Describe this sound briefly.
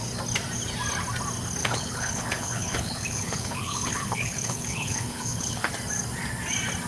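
Rural morning ambience: insects chirp steadily in an even, pulsing rhythm.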